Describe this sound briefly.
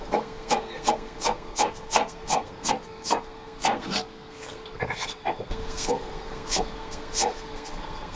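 Chef's knife slicing garlic cloves on a white cutting board.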